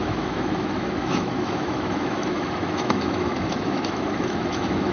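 A steady low hum, with a few faint short clicks and scrapes as a knife blade cuts into a cardboard shipping carton.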